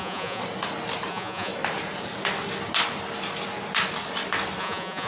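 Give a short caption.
Chalk writing on a blackboard, with irregular sharp taps and short scrapes as each letter is stroked out, over a faint steady hum.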